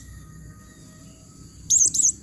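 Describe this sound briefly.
Female blue-crowned hanging parrots (serindit) calling.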